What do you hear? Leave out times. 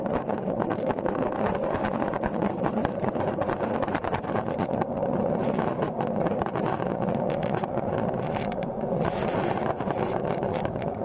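Skateboard wheels rolling over a concrete parking-garage deck: a steady, loud rolling rumble with a few scattered clicks and knocks.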